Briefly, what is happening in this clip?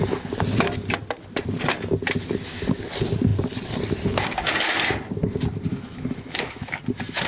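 Rustling and footsteps through tall grass and brush, with frequent clicks and knocks from a folding aluminium fishing platform and its leg poles being carried and handled.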